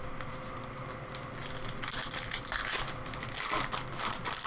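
Foil wrapper of a baseball card pack being torn open and crinkled by hand: faint rustling at first, then a run of sharp crinkling and tearing bursts from about halfway through, loudest near the end.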